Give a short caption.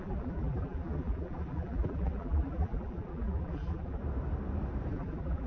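Steady road noise inside a moving car's cabin: a low rumble of tyres and engine while cruising along the highway.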